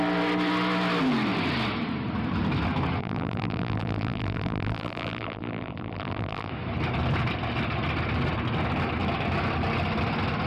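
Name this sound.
race car engine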